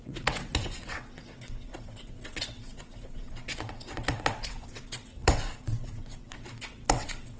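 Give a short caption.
Close-up eating sounds: chewing and crunching of food, with irregular sharp clinks and knocks of utensils against dishes, over a steady low hum.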